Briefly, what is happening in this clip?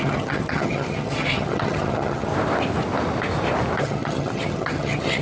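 Chalk on a blackboard as words are written: faint, irregular taps and short scratches.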